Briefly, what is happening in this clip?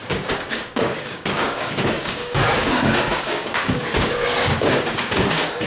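Two people doing repeated burpees on a rubber floor mat: a continuous run of thuds and slaps as hands and feet land and jump back.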